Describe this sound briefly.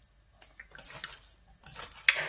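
Spatula stirring and fluffing cooked rice in a stainless steel pressure cooker pot: soft squishing of the rice with scattered light scrapes and clicks against the metal.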